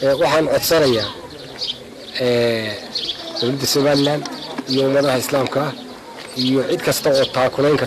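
A man speaking, in phrases broken by short pauses.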